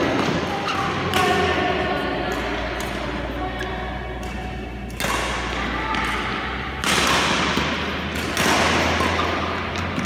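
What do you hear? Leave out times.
Badminton rackets striking shuttlecocks and shoes thudding on the court during rallies, in a large echoing hall, with voices chattering in the background.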